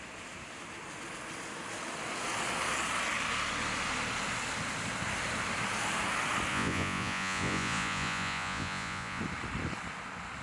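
Steady hiss of heavy rain in a wet street, swelling louder for several seconds through the middle and cutting off suddenly near the end.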